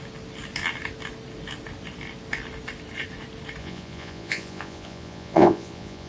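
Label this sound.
glue bottle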